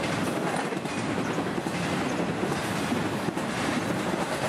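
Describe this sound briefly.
Cars of a Norfolk Southern intermodal freight train rolling past, steel wheels clicking over the rail joints.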